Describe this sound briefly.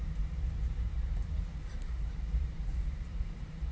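Airbus A320 cabin noise while taxiing: a steady low rumble from the jet engines at taxi power and the wheels rolling on the taxiway, with a faint steady whine above it.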